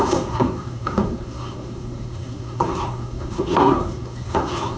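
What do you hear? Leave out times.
Knife cutting a vegetable on a cutting board: irregular sharp taps and knocks of the blade striking the board.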